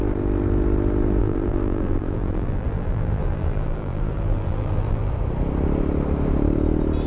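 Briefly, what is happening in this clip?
Motorcycle engine running at a steady pace under heavy wind noise on the microphone.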